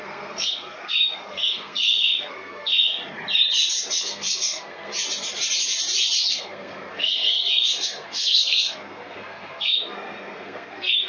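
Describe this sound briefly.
Small birds chirping.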